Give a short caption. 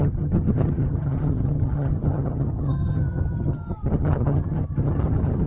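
Wind buffeting the microphone, making a steady rumble.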